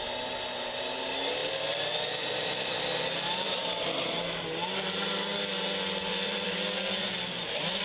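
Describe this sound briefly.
Four 1000kv brushless motors spinning 14-inch carbon-fibre propellers on a large heavy-lift quadcopter.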